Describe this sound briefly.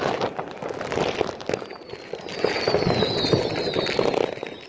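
Fireworks: rockets and firecrackers banging and crackling in rapid, overlapping bursts, many going off at once.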